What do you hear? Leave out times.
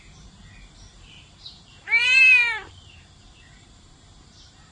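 Domestic cat meowing over and over.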